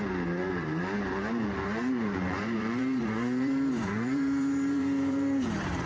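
Snowmobile engine revving up and down over and over as the rider works the throttle through deep powder, holding a steady high rev for a moment about three and a half seconds in, then dropping back.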